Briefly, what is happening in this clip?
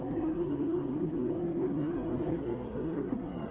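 Motor car of a JR East E233-series electric train pulling away.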